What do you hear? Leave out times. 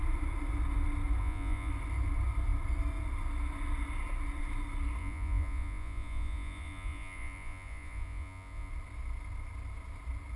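Subaru Forester driving, heard from inside the cabin.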